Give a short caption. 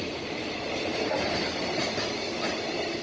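Freight train of container flatcars rolling past, the wheels clicking and knocking over rail joints.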